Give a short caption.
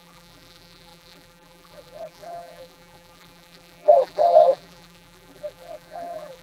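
Spotted dove cooing on the ground: a few soft coos early on.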